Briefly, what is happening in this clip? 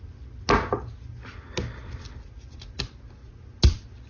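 Plastic LEGO Technic parts being handled and pressed together: scattered faint clicks and rustles.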